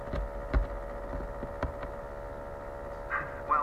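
A pause in the dialogue: a steady low hum runs throughout, with a few sharp clicks in the first couple of seconds. A short snatch of voice comes near the end.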